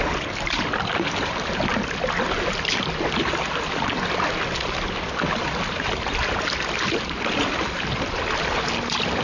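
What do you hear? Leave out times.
Water splashing and lapping around a moving kayak, with many small, irregular splashes from paddle strokes and the bow cutting the water.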